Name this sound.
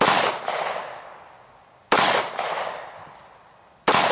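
pistol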